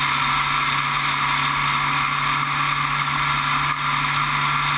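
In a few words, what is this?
race car engine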